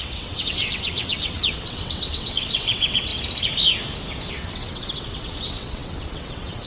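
Wild songbirds singing: quick trills of rapid notes and a few short, sharp descending whistles, over a steady low outdoor background.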